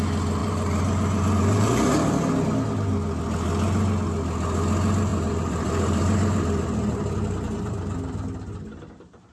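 Detroit Diesel 6-71 two-stroke inline-six diesel engine of a 1973 fire engine running, revving up briefly about one and a half seconds in with a short burst of noise, then fading out near the end.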